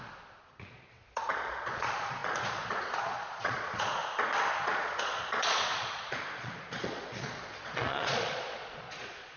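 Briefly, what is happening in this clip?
Table tennis ball being played: a few single clicks of the ball early on.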